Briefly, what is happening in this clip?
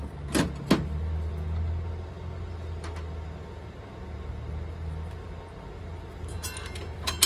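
Metal clinks and rattles from a circular saw blade and its flange washer being handled during a table saw blade change.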